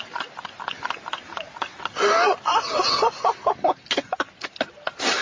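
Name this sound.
laughter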